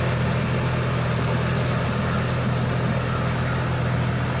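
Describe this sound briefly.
Farm tractor's diesel engine running steadily under load while it drives a rotavator through deep, flooded mud.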